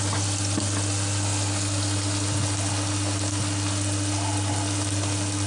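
Egg-coated bread rolls frying in hot oil in a pan: a steady sizzle with small scattered pops and crackles, over a steady low hum.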